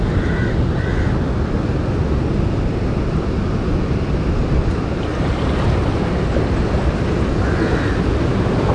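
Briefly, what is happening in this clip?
Steady rush of sea surf around breakwater rocks, mixed with wind rumbling on the microphone.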